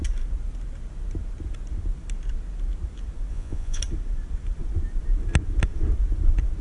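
Metal carabiner hardware clicking against a steel safety cable, about half a dozen sharp, scattered clicks, over a steady low rumble on the microphone.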